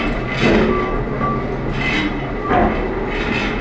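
Large engine lathe running, turning a steel crane rope drum, a steady mechanical noise with louder rasping swells that come back about every second and a half.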